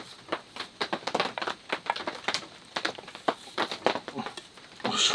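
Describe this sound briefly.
Wide cleaver-style knife scraping and cutting the skin off a pear in short, scratchy strokes.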